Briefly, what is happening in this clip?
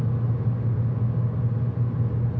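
Car cabin noise at motorway speed: a steady low rumble of tyres and engine.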